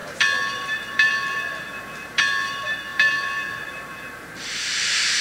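Sound decoder in a Bachmann model steam locomotive playing its locomotive bell: two pairs of clanging strikes, each ringing on and fading. Near the end a loud steam hiss starts.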